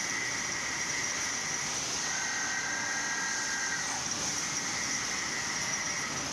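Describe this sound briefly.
Hot-rolling steel mill roughing line running: a loud, steady mechanical din from the roller table and 3-high roughing stand.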